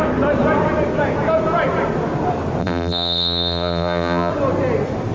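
A referee's whistle blown once, a short shrill blast a little past halfway, signalling that the free kick can be taken. Players' shouts and scattered crowd voices run underneath.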